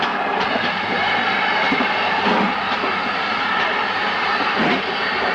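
Steam locomotive and train running, a steady rumble with a few sharper beats scattered through it.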